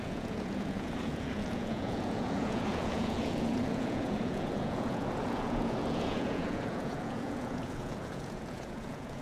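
Steady road-traffic noise from a snow-covered city street, an even rushing hiss with a low hum running under it.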